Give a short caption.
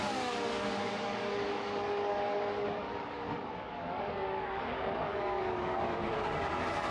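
Race cars at full throttle passing one after another, the engine pitch dropping as each goes by.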